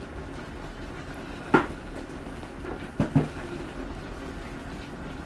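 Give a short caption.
Several sharp knocks and clatters over a steady low hum, as a wooden dining chair and things on the table are handled.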